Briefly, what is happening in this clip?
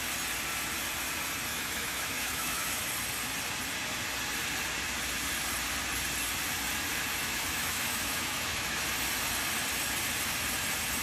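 Large band sawmill running: the saw's motor and blade make a steady, even whir with a hiss, unbroken throughout.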